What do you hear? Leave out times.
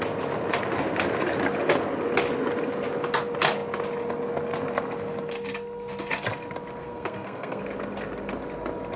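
Model train rolling on metal track, heard from a car close behind the wheels: a steady mechanical rattle with frequent small clicks.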